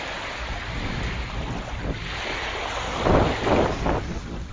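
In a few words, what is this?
waves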